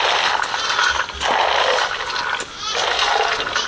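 Chickpeas rattling as they are tipped from a steel bowl into a pot, mixed with animal calls that come in short bursts of about half a second to a second.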